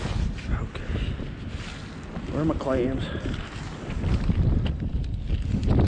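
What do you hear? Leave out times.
Wind rumbling on a body-worn camera's microphone.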